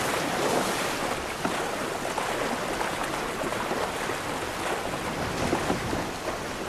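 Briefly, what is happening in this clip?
Silence.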